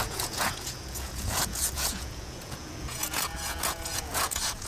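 Chitol (clown knifefish) being cut into pieces against an upright boti blade: irregular sharp scraping strokes of the blade through the scaly skin and flesh, some in quick clusters, the loudest about three and a half seconds in.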